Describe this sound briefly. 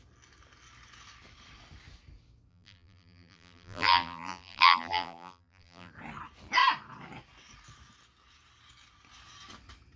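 Eight-week-old boxer puppy barking in short, sharp barks.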